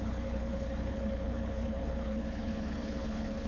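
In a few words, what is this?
road roller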